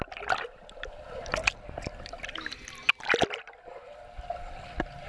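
Underwater sound of a swimming pool heard through a GoPro's waterproof housing: water churning and bubbling, with many sharp clicks and knocks.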